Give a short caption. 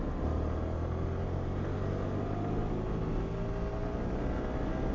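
Yamaha R15 V3's 155 cc single-cylinder engine pulled hard under acceleration.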